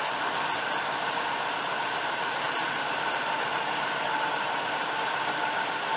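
Turbo-diesel engine of a 2011 Dodge Ram 5500, a 6.7-litre inline six, idling steadily, with a faint whine over an even hiss.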